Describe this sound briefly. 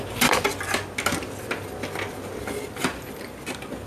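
Handling clatter: scattered clicks and knocks as a CRT television's circuit board is turned over and handled.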